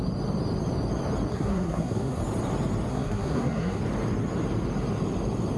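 Steady wind and road rumble picked up by a vehicle-mounted camera on a moving off-road vehicle, with a faint steady high whine on top.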